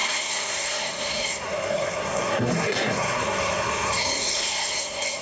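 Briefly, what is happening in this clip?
Electric meat band saw running with a steady hum and a rasping sawing sound as a cut of meat and bone is pushed through the blade.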